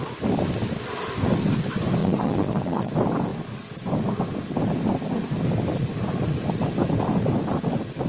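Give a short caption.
Wind buffeting a camcorder microphone: a loud, uneven rumble that rises and falls in gusts.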